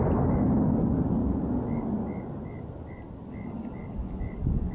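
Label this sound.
wind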